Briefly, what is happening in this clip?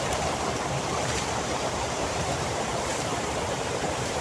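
River water rushing steadily.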